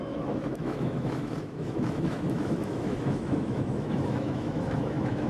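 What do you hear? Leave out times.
Paris Métro line 8 train running through a tunnel: a steady rolling rumble with the wheels clicking over rail joints and points.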